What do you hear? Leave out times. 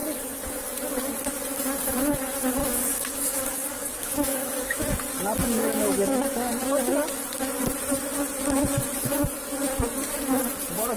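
Steady buzzing of a honeybee colony in a wooden hive box opened for inspection and being smoked, with scattered short clicks and knocks throughout.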